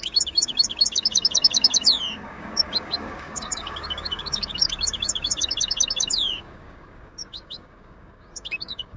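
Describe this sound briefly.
Goldfinch hybrid singing in its cage: scattered short chirps.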